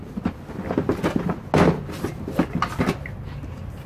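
Cardboard game boxes and small items being shifted and lifted out of a plastic storage tote: scattered light knocks and rustling, with one sharper knock a little under two seconds in.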